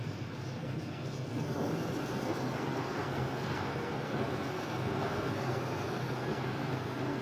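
Electric floor-grinding machine grinding a wet broken-marble mosaic floor: a steady motor hum under a loud gritty grinding noise, which grows a little louder about one and a half seconds in.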